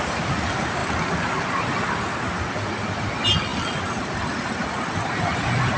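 Steady road traffic noise from cars and motorcycles on a multi-lane road below, a continuous rumble of engines and tyres. About three seconds in there is a brief high-pitched chirp.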